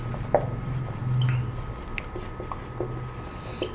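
Marker pen writing on a whiteboard: a run of short scratching strokes and light taps of the tip as a phrase is written out.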